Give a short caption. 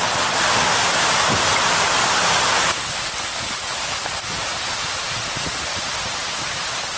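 Floodwater rushing through a rocky creek in spate.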